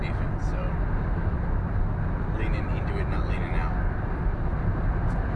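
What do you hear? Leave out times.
Steady low road and engine rumble inside a moving car's cabin, with faint, indistinct voice sounds at times.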